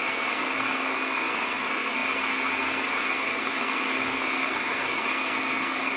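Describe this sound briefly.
Cooling fans of a Dell PowerEdge R720xd rack server running steadily while it boots: an even whir with a low hum under a high whine.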